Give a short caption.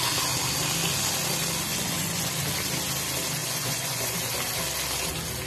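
Marinated pork steak sizzling in hot cooking oil in a frying pan.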